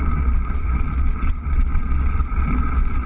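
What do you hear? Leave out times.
Steady low rumble of wind and road vibration on a bicycle-mounted camera riding along a tarmac path, with a faint steady whine above it.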